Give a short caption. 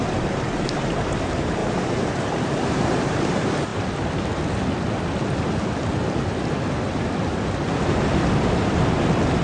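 Flowing water rushing steadily.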